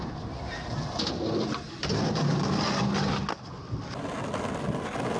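Skateboard wheels rolling on concrete, with several sharp clacks of the board striking the ground, and a brief low hum a little past the middle.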